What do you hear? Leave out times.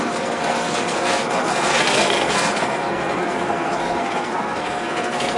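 Interior sound of a route bus driving along: a steady engine and drivetrain drone with a held whine over road noise.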